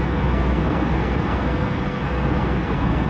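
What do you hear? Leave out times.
Steady interior running noise of a JR Central 313 series electric train at speed: wheels rumbling on the rails, with the loud hum of the car's air conditioning.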